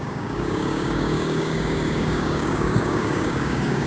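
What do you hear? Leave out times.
Road traffic on a wet road: vehicle engines pulling away and passing, with tyres swishing on the wet surface.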